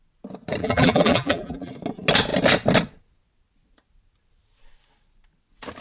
Sound effects > Objects / House appliances
Handling china and plastic plates in the kitchen cupboard. Recorded on Zoom H6 stereo mike and Kork contact mike attached to wooden shelf.